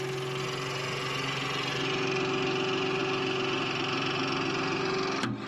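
Milwaukee cordless hydraulic knockout tool running steadily as it draws a punch through the sheet-metal wall of an electrical enclosure. It cuts off with a sharp click about five seconds in, then a couple more clicks follow.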